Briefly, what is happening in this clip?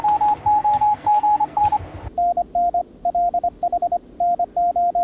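Morse code (CW) tone from an amateur radio transceiver, keyed on and off in dots and dashes over band hiss.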